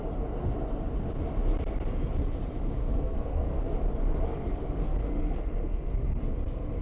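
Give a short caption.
R179 subway car running on the track, heard from inside the car: a steady rumble of wheels on rails with scattered clicks.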